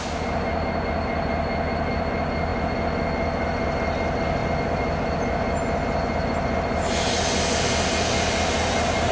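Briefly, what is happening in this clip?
Norfolk Southern EMD SD70ACe diesel locomotives approaching slowly at the head of a freight train, engines running with a steady low rumble and a steady whine.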